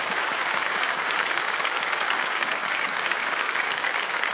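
Audience applauding, a steady dense patter of clapping.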